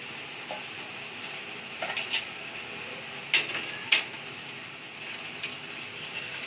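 A few light clicks and taps over a steady low hiss, typical of handling around a steel cooking pot.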